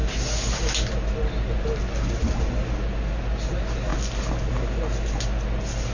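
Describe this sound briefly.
A cardboard shipping case and foam packing peanuts being handled on a table: scattered rustles and scrapes.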